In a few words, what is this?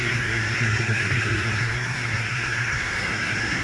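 snowmobile engine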